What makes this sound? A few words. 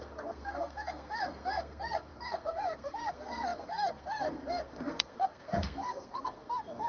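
puppy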